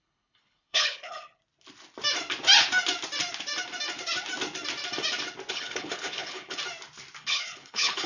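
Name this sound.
squeaky toy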